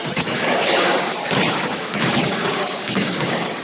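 Several basketballs bouncing on a hardwood gym floor in an irregular patter of overlapping thuds, with short high squeaks of sneakers on the court.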